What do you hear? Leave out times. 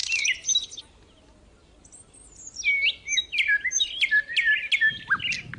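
Songbirds singing: a busy mix of high chirps, fast trills and whistled notes.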